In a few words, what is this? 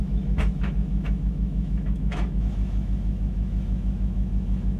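ship engine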